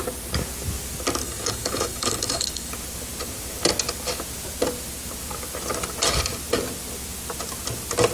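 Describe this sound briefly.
Scattered clicks and knocks of an unplugged mechanical time-clock timer mechanism being handled and slid out of its metal box.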